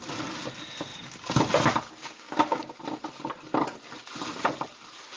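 Clear plastic bag crinkling and rustling as giant oysters are handled in a sink, with several sharp clacks of the rough shells knocking against each other and the sink basin.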